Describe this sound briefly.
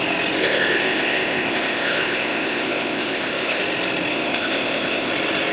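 An engine idling steadily, holding one even pitch with no revving.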